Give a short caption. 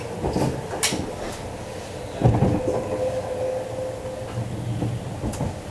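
Passenger train heard from inside the carriage while running.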